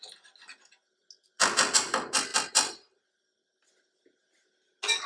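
A metal spoon clinking against the rim of an aluminium pressure cooker: a quick run of about half a dozen sharp clacks over just over a second, then a few more near the end.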